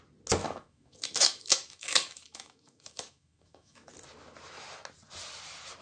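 Cardboard box handled: a few taps and rubs, then, from past the middle, a cardboard sleeve sliding off the inner box with a steady scraping rustle.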